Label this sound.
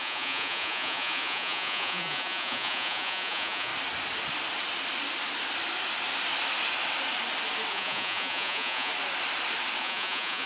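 steam locomotive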